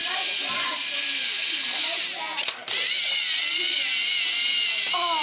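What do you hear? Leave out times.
Lego Mindstorms robot's electric motors and plastic gears whirring steadily as it drives across the table.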